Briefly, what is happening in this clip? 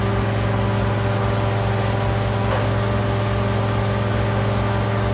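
Pressure washer running.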